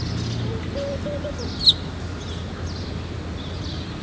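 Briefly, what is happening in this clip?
Mixed flock of ground-feeding birds calling.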